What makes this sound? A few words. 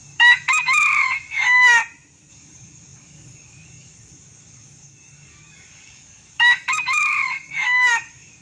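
junglefowl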